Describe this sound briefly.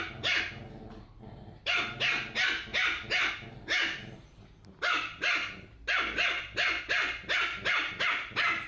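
Yorkshire terrier puppy barking with high-pitched yaps, in quick runs of several barks separated by short pauses.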